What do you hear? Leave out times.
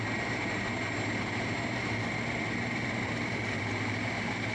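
Liebherr R 964B crawler excavator's diesel engine running steadily under load as it digs demolition rubble, a constant low hum.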